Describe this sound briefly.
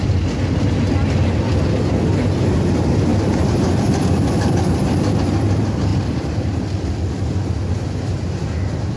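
Sri Lanka Railways diesel locomotive passing close by.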